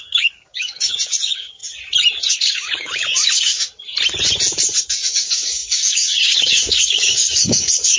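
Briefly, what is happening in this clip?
A flock of budgerigars chattering: many chirps and warbles overlapping continuously, with a few brief lulls.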